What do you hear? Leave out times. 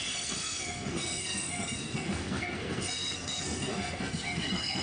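A long freight train's container flatcars rolling steadily past, their wheels clattering on the rails.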